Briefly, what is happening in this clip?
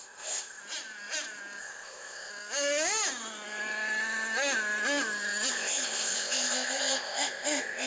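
Radio-controlled truck fitted with chains, its motor whining up and down in pitch with each burst of throttle as it drives over snow. The loudest runs come in two long spells.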